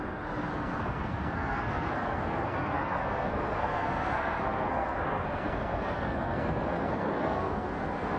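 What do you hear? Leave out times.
Steady motorway traffic: heavy goods lorries, vans and cars passing at speed, with diesel engines and tyre noise on the road surface. The noise rises and falls a little as vehicles come by.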